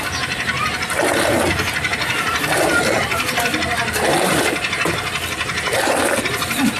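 Jets of milk squirting into a steel bucket as a cow is milked by hand: five short spurts, about one every one and a half seconds.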